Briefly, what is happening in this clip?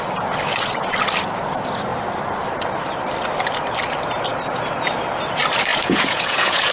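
Water sloshing and splashing in a plastic kiddie pool as a dog steps and paws around in it.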